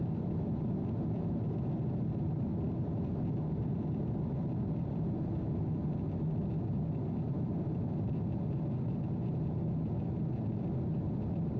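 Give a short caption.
Steady cabin noise of a jet airliner in flight: engine and airflow noise heard from inside the cabin. It is a loud, unchanging low rumble.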